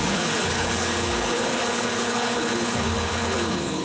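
Small quadcopter drone's motors and propellers running in a steady, high buzz as it is held aloft by hand; the buzz cuts off just before the end.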